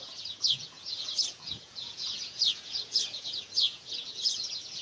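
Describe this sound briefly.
Small birds chirping.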